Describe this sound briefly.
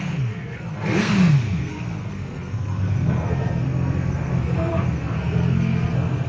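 Motorcycle engines idling, with four quick throttle blips that rise and fall in pitch.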